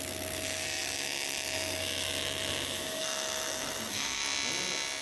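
AC TIG welding arc on aluminium sheet: a steady buzzing hiss as a bead is laid along the edge of a small aluminium box, a little louder from about four seconds in.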